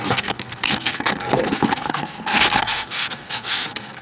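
Cardboard packaging of a phone case being handled and opened close to the microphone: scattered clicks and taps, with rubbing and scraping of cardboard, heaviest from about two and a half to four seconds in.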